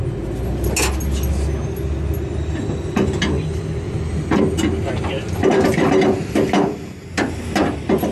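A dog biting and tugging at a tire toy hung on straps from a truck's underside, the tire and its hanger rattling and knocking irregularly, busiest in the second half. A steady low hum runs underneath.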